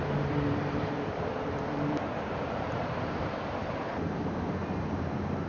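Steady outdoor rumble and hiss with a faint low hum beneath, changing abruptly about a quarter-second in and again about four seconds in.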